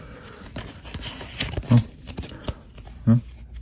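Pokémon trading cards being handled and slid through in the hands: soft card rustling with a few light flicks, and two short vocal murmurs, one about halfway and one near the end.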